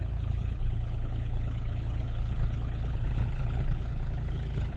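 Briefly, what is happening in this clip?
John Deere 5050D tractor's three-cylinder diesel engine running under load while hauling a fully loaded straw trolley.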